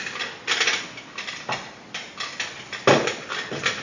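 Things being handled and set down on a kitchen counter: a run of clicks, knocks and rustles, the loudest knock a little after three seconds in.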